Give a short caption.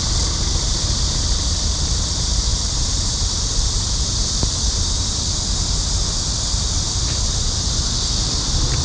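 Steady street ambience: traffic on the road and wind on the microphone, with an even high-pitched hiss over a low rumble.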